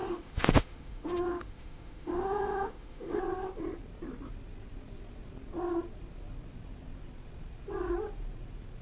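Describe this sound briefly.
Cats mating.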